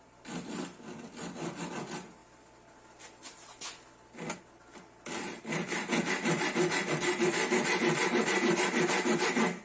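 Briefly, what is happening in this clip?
Japanese-style handsaw cutting through a wooden dowel with quick back-and-forth strokes.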